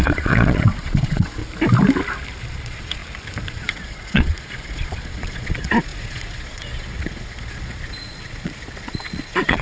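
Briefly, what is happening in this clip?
Underwater ambience.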